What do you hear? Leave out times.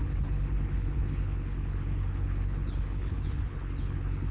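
IHC 844 tractor's diesel engine running steadily under load as it pulls a meadow roller away, a low drone that slowly fades with distance.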